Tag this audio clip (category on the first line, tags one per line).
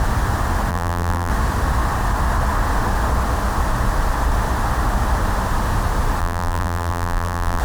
Soundscapes > Nature
meadow
raspberry-pi
soundscape
field-recording